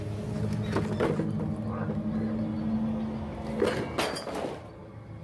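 Metal frame tubes and parts clinking and knocking as they are handled among cardboard packaging, loudest just before three and a half seconds in, over a steady low hum that fades near the end.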